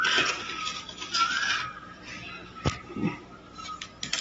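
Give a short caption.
A metal spoon scraping powder off a plastic plate and tapping against a glass jug of water.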